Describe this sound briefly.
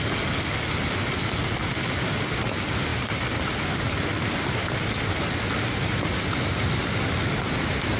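Fried rice sizzling steadily on a round griddle pan over a portable gas stove.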